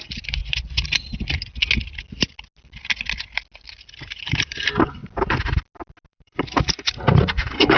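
Small plastic snaps and scratching as flush cutters clip leftover support material off a 3D-printed plastic housing, in irregular flurries of clicks. In the second half, a longer scraping rustle of a hand sweeping the plastic scraps across a cutting mat.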